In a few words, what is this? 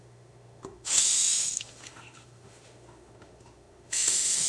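sink faucet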